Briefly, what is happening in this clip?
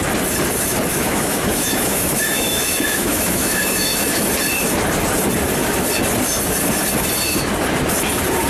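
Steam locomotive 621 hauling a five-carriage train up a steep 1 in 45 grade, heard from an open carriage window: a continuous loud rush of exhaust, wheels clattering on the rails and wind across the microphone.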